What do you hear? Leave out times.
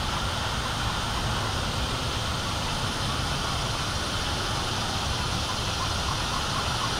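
Steady outdoor background hiss from an open-air nest-camera microphone, even throughout.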